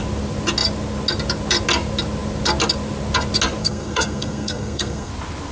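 Miniature wire whisk stirring in a tiny metal saucepan, its wires ticking irregularly against the metal as sugar and agar are whisked into the liquid. The clicks stop about four and a half seconds in.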